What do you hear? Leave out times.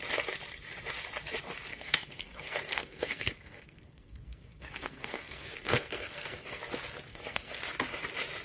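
Plastic bubble wrap being slit open with a folding knife and pulled off a small cardboard box, crinkling and tearing irregularly with sharp crackles.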